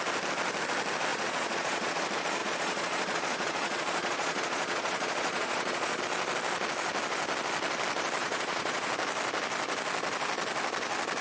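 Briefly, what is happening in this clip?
Fiber laser engraving a Glock 19 pistol slide: a steady, dense crackle of rapid tiny snaps as the pulsed beam marks the metal.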